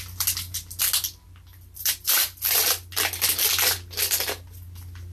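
Foil wrapper of a Pokémon TCG booster pack being torn open and crinkled, a series of short rips and crinkles with the loudest about two and a half seconds in.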